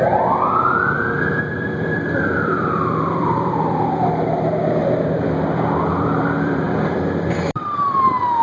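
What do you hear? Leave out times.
Fire engine sirens.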